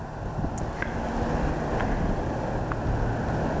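Wind rumbling on the microphone, with a car engine running steadily underneath.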